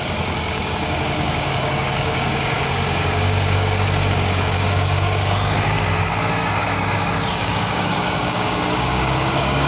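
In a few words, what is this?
truck engine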